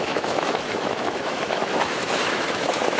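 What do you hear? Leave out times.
Wind buffeting the microphone over choppy sea water: a steady rushing noise with scattered short ticks.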